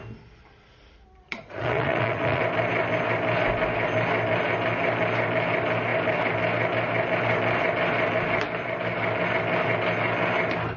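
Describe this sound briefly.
Metal lathe running, a steady motor and gear hum, while the chuck turns a small bolt being threaded with a hand-held die.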